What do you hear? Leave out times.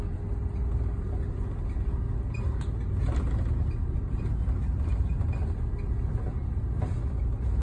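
Bus engine and road noise heard from inside a moving bus.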